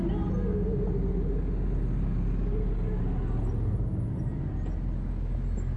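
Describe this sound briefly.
Busy city-street traffic heard from a bicycle.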